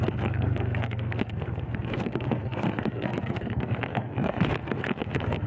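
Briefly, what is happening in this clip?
Yamaha Vega underbone motorcycle's single-cylinder engine running as it rides a rough mountain road.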